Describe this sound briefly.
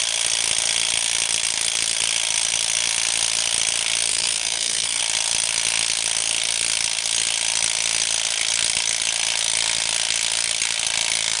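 Ratchet wrench clicking rapidly and steadily as it backs off the nut that drew the Saab 9-3's intermediate drive shaft into its new mid-shaft bearing.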